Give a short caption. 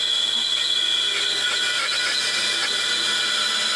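Bandsaw resawing a walnut board, the blade cutting with a steady even noise.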